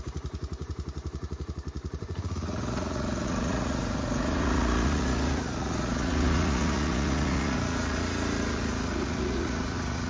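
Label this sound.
ATV engine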